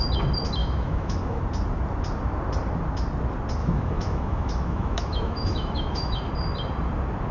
marseille, au calme
sur les hauteurs de marseille lors du tournage de vieille canaille